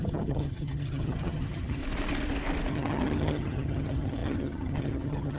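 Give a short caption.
YT mountain bike running fast down a dirt trail: tyres rolling over dirt and wind buffeting the microphone, with a steady hum underneath.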